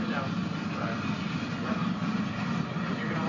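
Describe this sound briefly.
Steady low drone of a trailer-mounted glassblowing furnace running.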